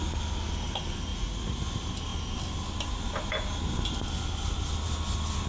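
Auger powder filling machine running: a steady electric motor hum with a high whine, and a few light clicks.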